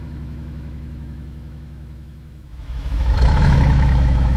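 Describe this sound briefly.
Mercedes-Benz G500 4x4²'s twin-turbo V8 running under load as the truck crawls over a rutted dirt track, growing louder as it comes closer.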